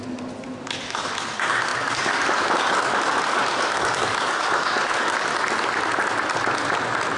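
Audience applauding. The clapping starts about a second in, swells within the next second and then holds steady.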